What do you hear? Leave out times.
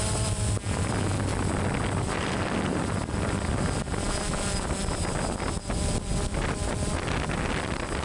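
DJI Phantom quadcopter's motors and propellers whining steadily as heard from the drone itself, the pitch wavering slightly as it flies.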